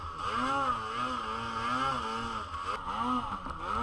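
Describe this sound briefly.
Arctic Cat M8000 snowmobile's 800cc two-stroke twin engine revved up and down again and again while riding in deep snow, each blip of the throttle a quick rise and fall in pitch.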